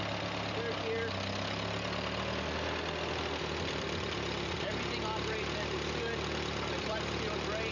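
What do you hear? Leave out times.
Ford 8N tractor's four-cylinder flathead engine running while the tractor is driven through reverse and forward gears in a transmission check.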